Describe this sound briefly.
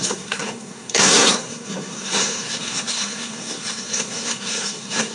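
Paper towel crinkling and rustling in the hands as a freshly silver-soldered steel buckle is wiped, with small clicks of metal being handled.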